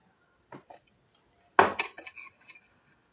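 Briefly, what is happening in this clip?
Small hard plastic and metal parts of a model steam locomotive being handled during disassembly: scattered light clicks and taps.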